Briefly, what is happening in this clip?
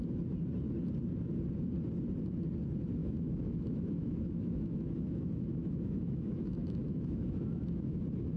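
Jet airliner cabin noise heard from a seat over the wing: a steady, loud low rumble of the engines and airframe as the plane rolls along the runway, with no change in pitch or level.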